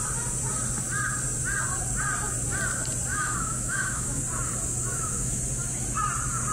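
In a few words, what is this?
bird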